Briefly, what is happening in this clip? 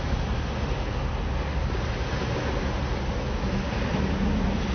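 Wind buffeting the microphone over choppy estuary water lapping against the shore, a steady rushing noise. Underneath runs a faint, steady low drone.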